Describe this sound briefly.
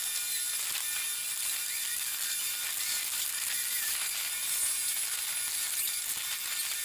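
Dockside sound sped up forty times: a high, hissing buzz full of rapid clicks and short squeaky chirps.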